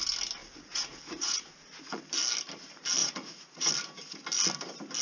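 Ratchet spanner clicking in short, irregular runs as it is worked back and forth on a bolt of the bull bar mount.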